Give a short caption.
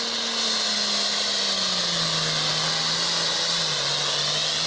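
Light limited super stock pulling tractor's engine revving while the tractor sits hooked to the sled.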